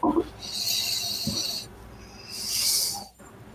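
Two breathy draws of air at a whisky glass held to the face, a taster nosing or tasting the dram: the first lasts about a second, the second is shorter, near the end.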